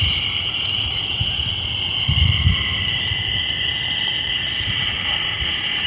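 Steady high-pitched chorus of crickets chirring on a summer night, unbroken throughout.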